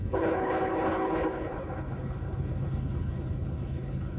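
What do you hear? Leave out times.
Two Canadian Pacific GE diesel locomotives working hard under load to accelerate a train back up to track speed: a steady low engine drone that slowly grows louder as the train approaches.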